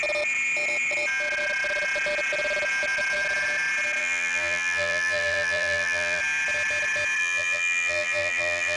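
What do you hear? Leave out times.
Shortwave receiver audio of several BPSK31 digital-mode signals on the 40-metre amateur band: a cluster of steady, rapidly fluttering tones over band hiss.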